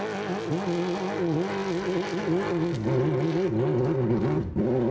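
Suzuki GSX-R 1100 inline-four motorcycle engine revving hard, its pitch rising and falling repeatedly, with a brief break about four and a half seconds in.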